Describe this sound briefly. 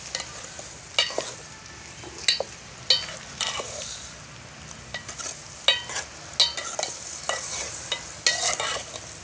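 Metal ladle stirring goat intestine and bottle gourd curry in a metal pot over a wood fire.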